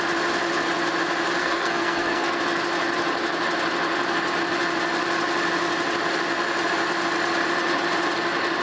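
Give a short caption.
Monarch Model K metal lathe running steadily, a constant hum with a high whine.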